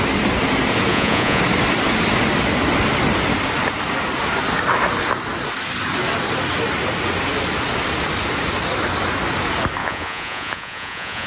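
Steady rain falling, an even hiss, with a few light clicks of handling about three and a half to four and a half seconds in and again about nine and a half seconds in.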